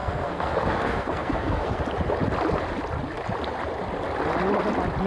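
Small sea waves lapping and splashing against shore rocks, with wind buffeting the microphone. A faint tone rises and then holds steady near the end.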